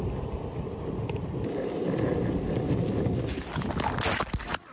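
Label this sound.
electric skateboard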